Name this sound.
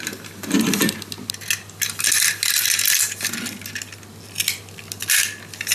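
toy train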